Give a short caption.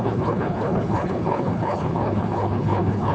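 Steady hum inside an Airbus A319 cabin parked after landing, with the aircraft's systems running.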